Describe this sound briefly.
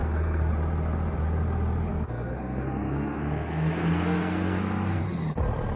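Vehicle engine running and revving.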